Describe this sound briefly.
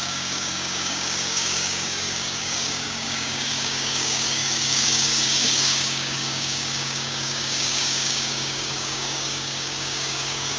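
Pressure washer running: a steady motor hum under the hiss of the water jet spraying a scooter. The spray gets louder and softer as the jet moves.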